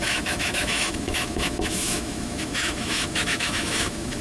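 Sharpie marker drawing on paper: faint, short scratchy strokes, one after another with brief pauses, as lines and symbols of a circuit diagram are drawn.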